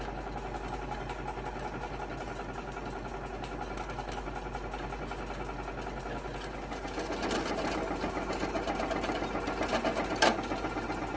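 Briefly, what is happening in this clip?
Tinplate Doll zoo steam-toy accessory running, its turntable of animals going round.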